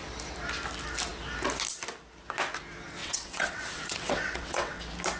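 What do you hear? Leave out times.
Hands squeezing, poking and kneading sticky slime, making a run of irregular wet clicks and pops.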